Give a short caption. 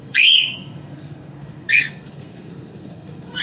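Small parrots giving short, shrill calls.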